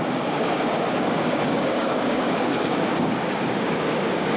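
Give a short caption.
TranzAlpine passenger train running along the track: a steady rumble of wheels on rails, with a few knocks from rail joints.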